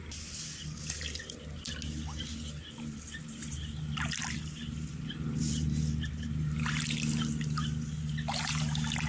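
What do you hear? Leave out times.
Shallow muddy water in a flooded rice paddy splashing and dripping in short bursts as hands move through it, over a steady low hum.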